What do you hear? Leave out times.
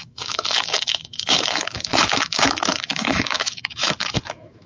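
A 2002 Upper Deck Piece of History football card pack being torn open by hand. A few light clicks.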